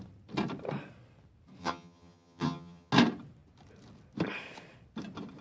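Handling noise from a glass terrarium and its plastic vented lid: about eight short knocks, clunks and scrapes, spaced irregularly.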